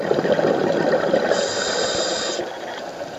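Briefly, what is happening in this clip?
Scuba diver breathing through a demand regulator, heard underwater.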